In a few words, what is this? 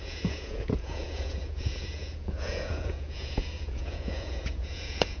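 breathing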